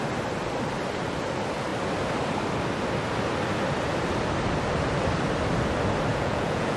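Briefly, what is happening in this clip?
Ocean surf: a steady wash of waves breaking and rushing in.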